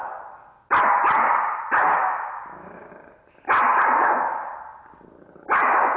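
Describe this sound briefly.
Yorkshire terrier barking at a bearskin rug.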